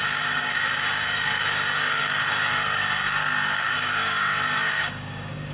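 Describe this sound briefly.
An angle grinder cutting through a bar of tool steel, its motor speed sinking and rising as it works.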